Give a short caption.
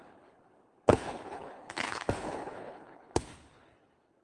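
A Pro Line 'Brocade to Red Mines' firework cake firing shot after shot: sharp reports, singly and in quick clusters, each trailing off in a fading hiss.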